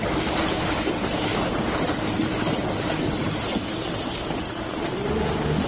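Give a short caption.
Coach boat's outboard motor running under a wash of wind buffeting the microphone and choppy waves splashing against the hull.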